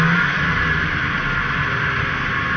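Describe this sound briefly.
Snowmobile engine running under way, its pitch rising and falling again and again as the rider works the throttle, over a steady rushing noise.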